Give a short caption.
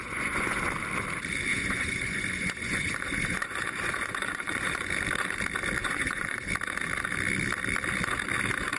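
Mountain bike rolling fast down a dirt trail, heard from a camera clamped to the seatpost: steady tyre noise on dirt with constant rattling and rumble from the bumps, plus wind noise.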